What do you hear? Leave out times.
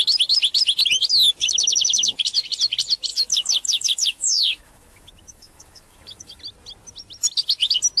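European goldfinch singing.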